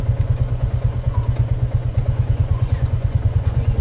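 Suzuki GSX-R750's inline-four engine idling steadily close by, an even low pulsing note, with a few faint light clicks above it.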